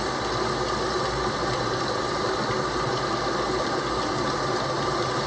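Steady rain ambience: an even, unbroken hiss with a low rumble underneath.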